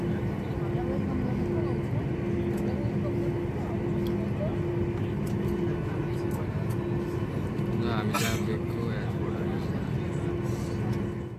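Jet airliner engines running, heard inside the passenger cabin as the plane taxis: a steady rumble with a low hum and a higher tone that pulses on and off.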